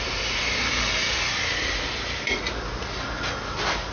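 Pencil drawn along paper for about two seconds, a light steady scratchy hiss as a long center line is run down a paper-faced hardboard template, followed by one sharp click and a few light taps near the end.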